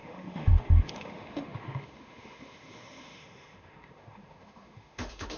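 Underwater noise picked up through a diving camera's housing: a steady wash with two loud, deep thumps close together about half a second in. A dense run of sharp clicks starts near the end.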